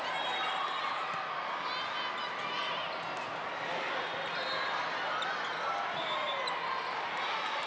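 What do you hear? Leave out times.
Volleyball play in a large, echoing sports hall: a steady din of many overlapping voices, with sneaker squeaks and the slaps of volleyballs being hit and bouncing on the court.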